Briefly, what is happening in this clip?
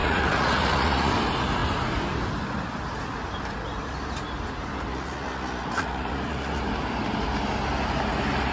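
Road traffic on a street, with cars driving past.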